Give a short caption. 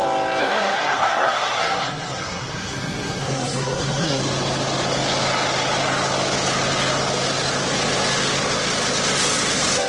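Freight train diesel locomotive horn sounding four blasts, long, long, short, long, the standard grade-crossing pattern. Under the horn runs the steady low drone of the BNSF lead locomotives' diesel engines as the train passes close by.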